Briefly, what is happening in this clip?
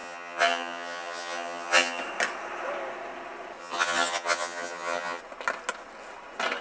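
Aggressive inline skates rolling over stone paving and concrete steps. Frequent sharp clacks and scrapes come as the skate frames hit and slide on a metal stair handrail and the steps during repeated trick attempts.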